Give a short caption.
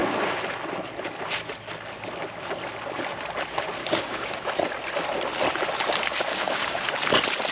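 Springer spaniels running and splashing through shallow lake water.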